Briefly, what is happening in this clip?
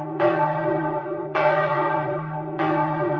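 Bronze church bells swinging in their tower and struck by their clappers, recorded up close in the bell chamber.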